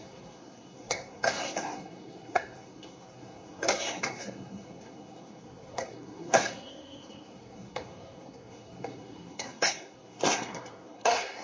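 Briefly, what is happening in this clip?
Stainless steel pots, a lid and a metal spoon clinking and clattering against each other in irregular knocks, some ringing briefly, with a few scrapes.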